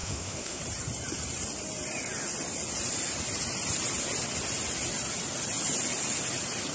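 Steady outdoor hiss, strongest high up, with light wind rumbling on the microphone; no calls from the cattle.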